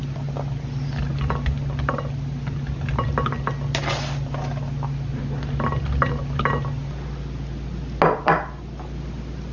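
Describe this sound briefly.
Kitchen prep sounds: knife and cutlery clinks and knocks on a cutting board and a ceramic plate as fruit and vegetables are cut and arranged.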